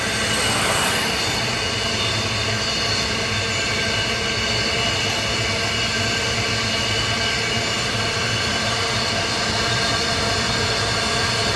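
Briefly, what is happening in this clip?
Long freight train running past, a steady rumble with a constant drone over it that does not change.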